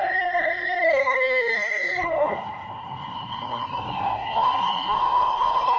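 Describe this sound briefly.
Police car sirens wailing, several overlapping: one holds a steady pitch while others sweep down in long falling glides, again and again.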